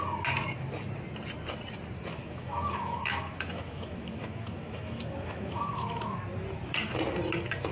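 Metal fork and spoon clicking against a plate a few times: sharp single clicks about half a second in and near the middle, and a quick cluster near the end. A bird gives a short warbling call about every two and a half seconds.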